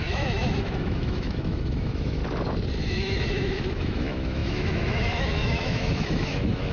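Riding noise from a Husqvarna electric mini dirt bike on a dirt track: heavy wind buffeting on the camera microphone, with a wavering whine that rises and falls.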